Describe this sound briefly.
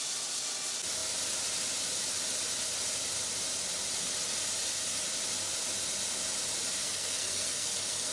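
Roasted-peanut skin-peeling machine running steadily: a loud, even hiss-like rush with a low motor hum beneath it.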